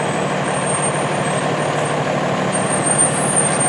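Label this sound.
fire engine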